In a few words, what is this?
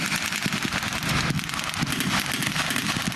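gunfire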